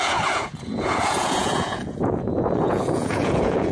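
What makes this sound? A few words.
RC car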